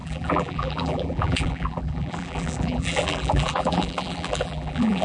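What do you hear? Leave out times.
Small boat rocking on open water: waves slapping the hull.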